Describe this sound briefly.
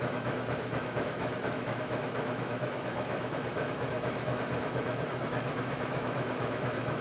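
TTC T-1 subway train running between stations, heard from inside the car: a steady noise of motors and wheels on the rails.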